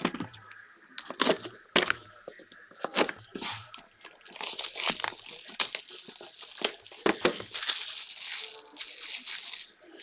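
Clear plastic shrink wrap on a box of trading cards crinkling and tearing as it is peeled off by hand, after several sharp clicks and taps of handling. The crinkling is densest in the middle and dies away near the end.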